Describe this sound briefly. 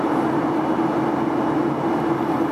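Steady cabin noise inside a Boeing 737-800 in flight: its CFM56 turbofan engines and the airflow over the fuselage make an even rushing hum with a strong low drone that holds constant.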